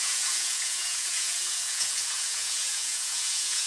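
Flour-coated chicken wings shallow-frying in hot oil in a frying pan, sizzling with a steady hiss. A faint click about two seconds in.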